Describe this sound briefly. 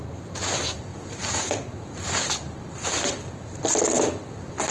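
Long-handled squeegee scraping over a soaked, foamy rug, pushing soapy water out of the pile.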